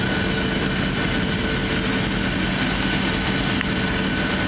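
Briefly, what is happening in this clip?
Airliner cabin noise on approach to landing: a steady drone of engines and rushing air, with a few constant hums running through it.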